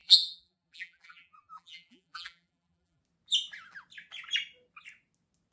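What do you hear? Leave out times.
Budgerigars chattering: a busy, irregular warble of soft chirps, with sharp, loud chirps and clicks scattered through it.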